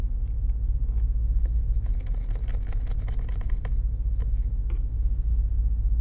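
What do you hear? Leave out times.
Scattered small metallic clicks and light scrapes from a T4 screwdriver and tiny screws being worked inside an opened MacBook Air laptop, over a steady low hum.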